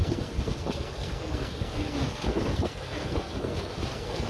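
Wind noise rumbling on the microphone over the rush of water along the hull of a sailing catamaran under way.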